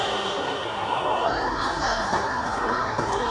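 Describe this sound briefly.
Tennis ball being struck and bouncing on an indoor hard court.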